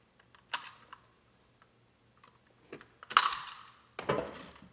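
Plastic car dashboard trim being handled, with a sharp click just before half a second in, then three short rustling scrapes over the last two and a half seconds.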